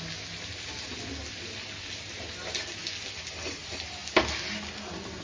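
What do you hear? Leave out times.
Sweet stuffed pooris deep-frying in hot oil in a metal kadhai: a steady sizzle with fine crackling. A few sharp clinks of a slotted spoon against the pan.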